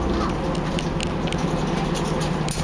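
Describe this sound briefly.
Volvo Olympian double-decker bus heard from the upper deck while under way: a diesel engine drones, and windows and fittings rattle.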